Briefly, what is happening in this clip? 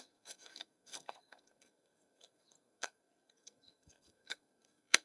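Paper banknotes being taken out and sorted by hand.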